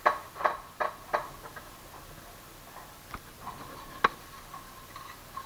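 Six quick sharp taps, about three a second, then a few single taps: a bricklayer's steel trowel tapping a brick down into its mortar bed to bring it to the line.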